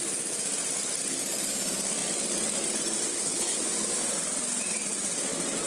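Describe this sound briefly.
Several go-kart engines running steadily as the karts pull away and drive around the track.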